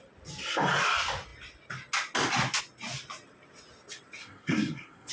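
A series of sharp clicks and knocks in a small room, the loudest a cluster around two seconds in, after a short rustle about half a second in.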